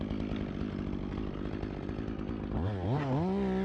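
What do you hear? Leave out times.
Top-handle chainsaw cutting through a dead tree limb at full throttle in two long cuts.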